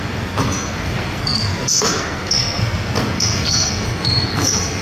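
Basketball bouncing on a hardwood gym floor a few times, with many short, high-pitched squeaks of basketball shoes on the court as players cut and stop.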